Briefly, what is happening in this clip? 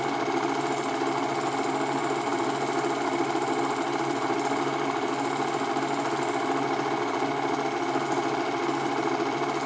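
Cine film projector running with a steady mechanical whirr.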